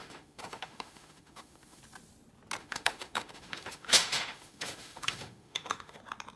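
Sheet of paper rustling as it is picked up and moved over a cutting mat, the longest rustle about halfway through, with many small clicks and taps of a small plastic jar and lid being handled.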